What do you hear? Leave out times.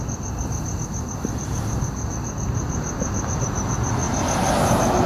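Crickets chirping in a steady, rapid high-pitched trill.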